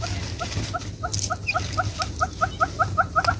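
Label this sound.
gamebird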